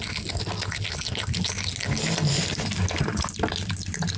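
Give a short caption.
Close-miked wet chewing of an Orion Choco Pie, a chocolate-coated marshmallow snack cake, with many small sticky mouth clicks.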